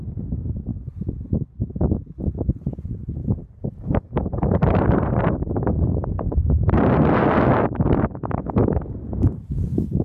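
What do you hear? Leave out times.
Strong wind buffeting the camera's microphone: a heavy low rumble that rises and falls in gusts.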